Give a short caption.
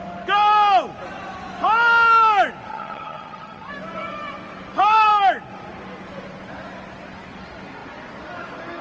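A person close to the microphone yells cheers to a racing swimmer.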